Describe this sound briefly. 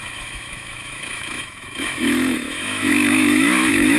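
Motocross dirt bike engine heard from on the bike as it is ridden around a dirt track, its pitch repeatedly rising as the throttle opens and falling as it closes.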